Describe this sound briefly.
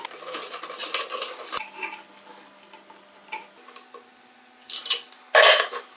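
Scattered small clicks, taps and rustles of hands fitting plastic electrical parts (junction box, outlet, cable clips) onto a plywood bench.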